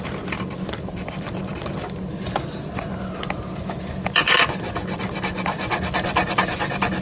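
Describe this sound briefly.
Marker scratching steadily across paper as a picture is coloured in, with a few sharp knocks on the table.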